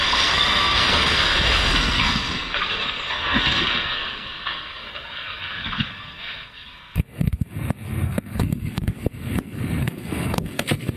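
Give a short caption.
Explosive charges felling steel guyed radio towers.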